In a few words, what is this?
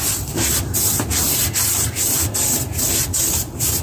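brush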